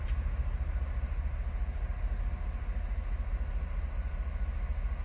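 Low, steady rumble of a distant diesel locomotive running, with a faint steady hum above it and one brief click about a third of a second in.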